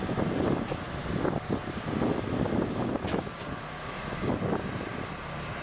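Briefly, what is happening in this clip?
A heavy vehicle's engine running, with wind buffeting the microphone.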